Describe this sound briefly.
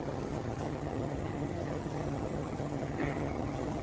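Steady low rumble of wind buffeting the microphone over general harbour noise.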